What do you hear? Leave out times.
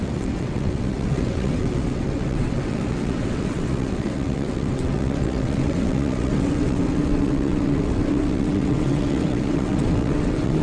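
Mitsubishi Fuso Fighter truck's diesel engine and tyres on a wet road, heard from inside the cab while driving in rain: a steady drone with road and rain hiss.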